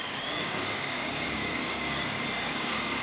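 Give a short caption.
Handheld power tool working on the truck's steel frame, running with a steady high whine whose pitch dips briefly as it bites.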